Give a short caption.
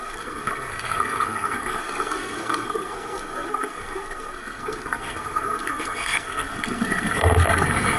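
Underwater sound at a scuba diver's camera: regulator breathing.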